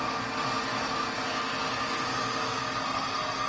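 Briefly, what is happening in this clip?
CNC band saw blade cutting through a 100 × 100 × 10 mm steel angle, a steady machine hum with a whine.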